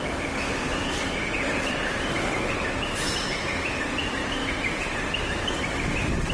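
Steady background noise of a large steel workshop hall, with a rapid run of short high chirps, about three or four a second at two alternating pitches, and a louder low rumble near the end.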